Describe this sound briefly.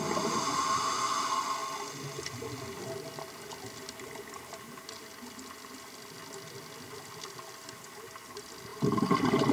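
Scuba regulator exhaust heard underwater.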